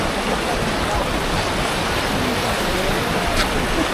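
Steady rushing noise, such as wind on an outdoor microphone, with faint voices in the background.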